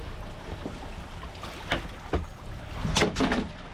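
Wind rumbling on the microphone over the sound of water around a drifting boat, with a few sharp knocks about halfway through and a louder bout of knocking and scuffling near the end.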